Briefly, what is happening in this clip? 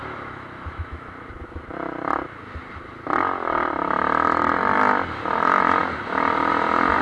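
Motocross bike engine heard from on the bike, revving hard and easing off again and again as the throttle is opened and shut.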